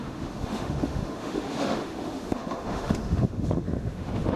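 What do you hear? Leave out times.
Wind buffeting the microphone of a camera carried down a snowy slope, mixed with the rough scraping and chatter of sliding over hard-packed snow.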